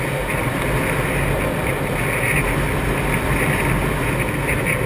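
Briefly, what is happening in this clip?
Longboard's urethane wheels rolling fast over asphalt, with wind rushing over the camera microphone.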